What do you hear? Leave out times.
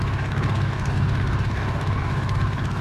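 Inboard engine of a small wooden fishing boat running steadily with the boat under way.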